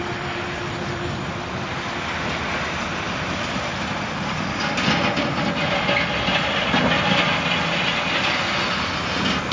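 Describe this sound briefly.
Heavy diesel dump truck running as it drives slowly, giving a steady mix of engine and road noise.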